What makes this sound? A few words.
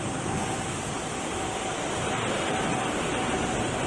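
jet airliner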